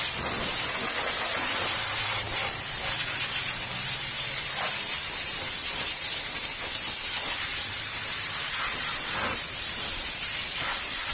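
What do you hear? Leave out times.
High-pressure water jet from a pressure-washer wand spraying onto a truck's oily diesel engine, a steady high hiss with brief shifts in tone as the jet moves across the metal parts.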